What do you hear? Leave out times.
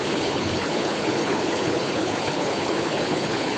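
Rocky mountain stream rushing and splashing over boulders.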